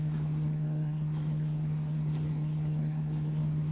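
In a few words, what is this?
cricket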